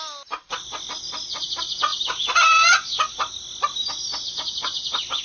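Chicken clucking in a quick, irregular series of short clucks, with one louder drawn-out call about halfway through.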